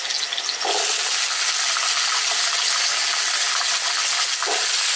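Wet raw potato pieces dropped by hand into hot ghee in a steel kadhai, sizzling hard as the water hits the fat. The sizzle surges about a second in as more pieces go in.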